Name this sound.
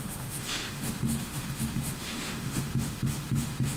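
pencil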